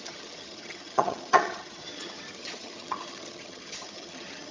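Olive oil heating in a stainless steel skillet, sizzling faintly over the steady hiss of a pot of water at the boil, with a few sharp clicks or pops, the loudest two close together about a second in.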